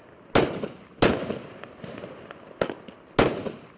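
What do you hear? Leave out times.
A 16-shot, 30 mm-calibre consumer firework cake (Klasek 'Roar of the Beast') firing: a hissing flare as it lights.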